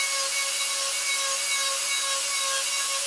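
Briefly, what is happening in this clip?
Handheld cordless rotary tool running a small burr bit against wood as it carves texture: a steady motor whine over a gritty grinding hiss.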